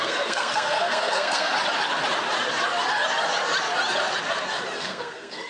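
Studio audience laughing, the laughter fading away about four and a half seconds in.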